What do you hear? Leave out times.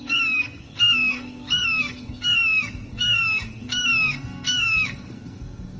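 Red-shouldered hawk calling.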